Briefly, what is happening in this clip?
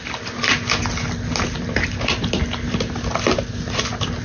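African crested porcupines gnawing on a wooden log, giving faint, irregular crunches and cracks of teeth on wood.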